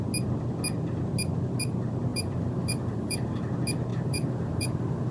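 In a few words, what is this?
EMF meter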